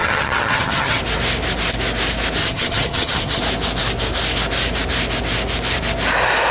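Fingertips rubbing firmly over a cotton top at the sides of the breastbone, a faint rhythmic scratching of about four or five strokes a second. A louder rush of noise comes in about six seconds in.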